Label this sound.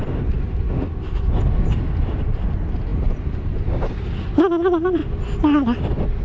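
human voice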